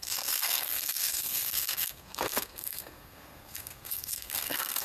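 Dry tearing and crinkling of a papery material in irregular bursts: a long rustling tear at first, a sharp crack a little under two and a half seconds in, then more crinkling crackles.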